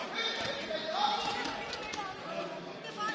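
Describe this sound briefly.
Several voices talking in a large sports hall, with scattered dull thuds.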